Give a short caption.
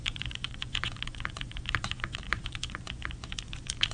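Mode SixtyFive 65% custom mechanical keyboard with a copper bottom case, in its isolated top-mount configuration, being typed on continuously.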